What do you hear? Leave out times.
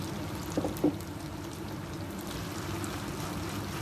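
Rice noodles sizzling as they fry in a nonstick pan, over a steady low hum.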